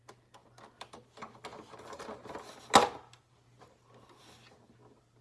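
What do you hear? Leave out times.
Toy packaging being worked open by hand: a run of small clicks, crinkles and rustles from plastic and cardboard.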